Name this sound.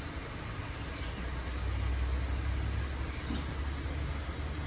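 van engine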